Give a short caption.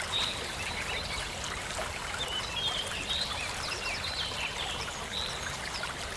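Stream water running steadily over rocks.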